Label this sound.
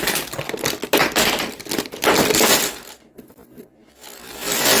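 lipstick tubes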